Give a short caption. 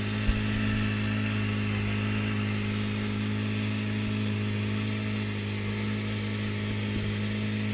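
An inflatable boat's outboard motor runs steadily at speed, with water rushing past the hull.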